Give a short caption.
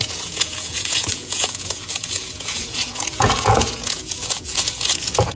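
Paper and cardboard packaging being handled: irregular rustling, crinkling and small clicks as boxes of sugar are moved and put away.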